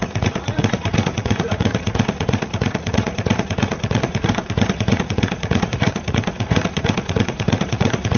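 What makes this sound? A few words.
rattle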